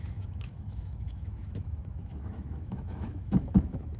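Paper dollar bills rustled and flicked by hand as they are counted, with light snaps and rustles and two sharper clicks near the end, over a low steady hum.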